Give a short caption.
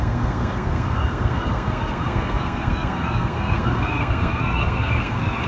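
A flock of birds calling.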